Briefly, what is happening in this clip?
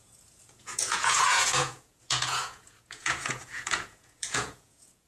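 Clattering and knocking of hard objects being handled, in about four short bursts, the first and longest the loudest.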